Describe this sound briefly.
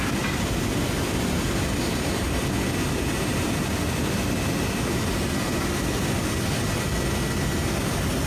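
Steady industrial machine noise, an even rushing whoosh from the CNC router's vacuum pump and electric motor unit running.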